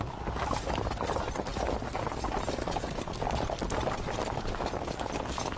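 Several horses galloping over dirt ground: a dense, continuous clatter of hoofbeats that starts suddenly.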